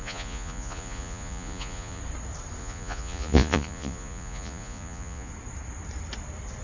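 Steady high-pitched insect chirring, crickets, over a low outdoor rumble. About halfway through comes one loud thump followed by a couple of smaller knocks.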